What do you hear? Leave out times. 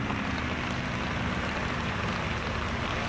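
Steady hiss of falling rain with a fine crackling patter of drops.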